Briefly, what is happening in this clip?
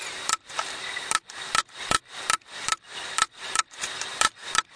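Mallet striking a metal punch to punch a row of stitching holes in leather.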